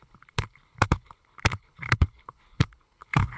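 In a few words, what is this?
skis on snow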